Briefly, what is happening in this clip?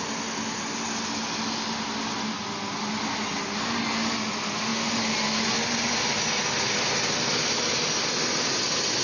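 FAW heavy multi-axle truck with a trailer driving slowly past at close range: its diesel engine runs with a steady low hum that grows louder as it approaches.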